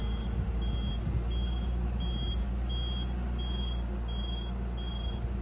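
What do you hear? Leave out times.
Heavy snow-clearing machinery running.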